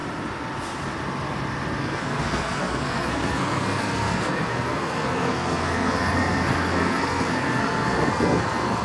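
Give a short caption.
NCK 605 dragline crane running steadily as it winches its bucket in through the water, with a few brief sharp sounds along the way.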